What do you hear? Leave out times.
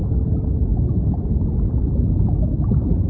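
Deep underwater ambience.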